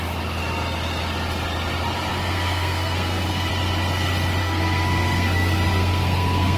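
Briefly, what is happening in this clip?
Tree-service crane truck's engine running steadily.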